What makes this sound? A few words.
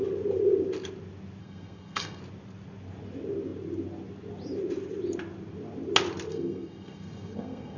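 pigeon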